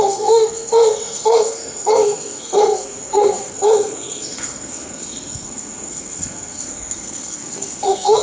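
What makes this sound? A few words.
howler monkey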